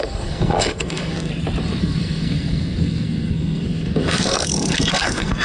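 Wind buffeting the microphone on open water, a steady low rumble, with a faint steady hum through the middle. From about three and a half seconds in, a run of sharp clicks and knocks from handling gear on the kayak.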